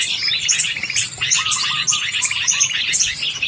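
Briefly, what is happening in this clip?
Many small birds chirping and twittering without a break, a dense high chatter with louder single chirps scattered through it.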